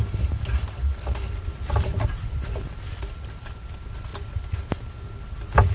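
Bearded dragon biting and chewing broccoli: an irregular string of soft crunches and clicks, loudest about two seconds in and near the end.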